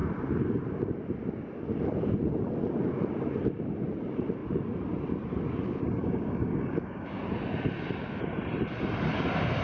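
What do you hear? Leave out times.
Boeing 737 jet engines passing low overhead on landing approach. The whine and rush build to a loud peak, sweep down and back up in pitch as the plane goes over.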